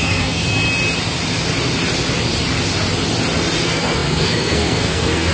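Compressed-air gravity-feed spray gun hissing steadily as it sprays plastic primer onto a plastic car bumper, with a low steady hum underneath.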